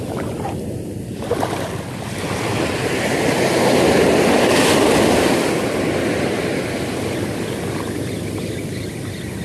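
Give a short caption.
Shallow surf washing in and out over a sandy beach, foaming around the angler's legs.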